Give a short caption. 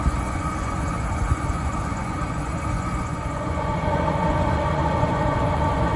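GMC Sierra pickup's engine idling steadily after a cold start, with wind buffeting the microphone.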